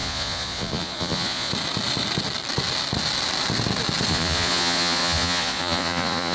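Fireworks going off: a dense run of crackles and pops over a steady hiss, growing louder near the end.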